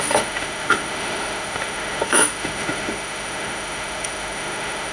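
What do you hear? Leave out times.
A few light clicks of small steel five-sided cutting broaches knocking together as one is picked from the set.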